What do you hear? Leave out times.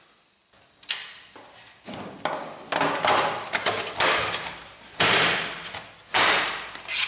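Plastic side panel of an HP Laser 100-series printer being fitted and pressed onto the casing: plastic rubbing and scraping, with several sharp knocks and clicks as the panel's tabs snap into place.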